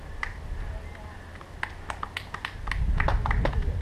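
A quick, irregular series of sharp clicks and taps that come thicker in the second half, over a low rumble near the end.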